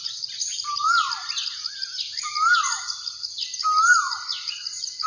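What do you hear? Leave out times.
Birdsong soundscape.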